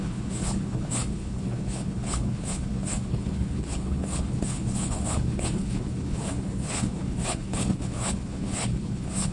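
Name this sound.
colored pencil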